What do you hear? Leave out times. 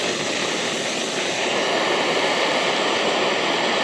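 Small screw-on gas canister camping stove.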